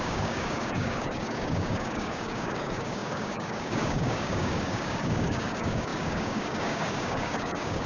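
Hurricane wind and driving rain rushing steadily, with gusts buffeting the camcorder microphone several times.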